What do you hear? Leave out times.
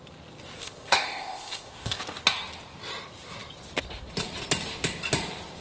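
Claw hammer striking at the base of a wooden fence post while woven wire fencing is fastened to it.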